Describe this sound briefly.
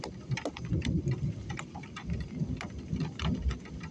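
Raindrops ticking sharply and irregularly on a hard surface close to the microphone, over a low, uneven rumble.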